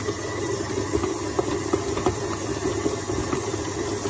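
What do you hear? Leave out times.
Electric stand mixer running steadily at a raised speed, its flat beater turning through stiff cookie dough in a stainless steel bowl to bind the ingredients.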